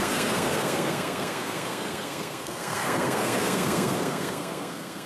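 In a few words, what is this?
ocean waves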